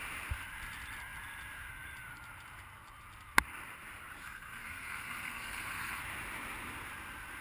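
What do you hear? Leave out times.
Airflow rushing over the camera microphone during a paraglider flight: a steady rush with low buffeting, faint wavering whistles, and two sharp clicks.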